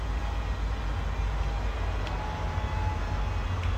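Steady outdoor background noise: a low rumble with a light hiss, with no distinct events.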